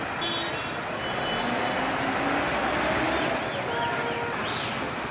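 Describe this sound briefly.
Road traffic and a backhoe loader's engine running on a flooded street, a steady wash of engine and tyre noise, with short high beeps now and then.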